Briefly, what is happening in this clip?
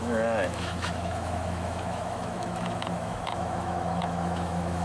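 Honey bees buzzing in a steady hum around an open hive.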